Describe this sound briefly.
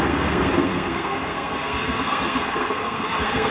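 Harmony Great Wall (Hexie Changcheng) diesel multiple unit passing over a level crossing, its wheels rattling and clacking over the rails.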